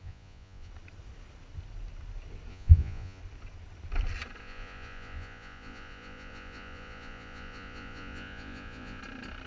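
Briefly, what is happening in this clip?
Dirt bike engine.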